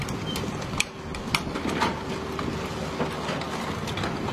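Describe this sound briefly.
Car crusher running steadily as its press flattens two stacked cars, with a constant machine hum under many sharp cracks and snaps of buckling metal and breaking glass.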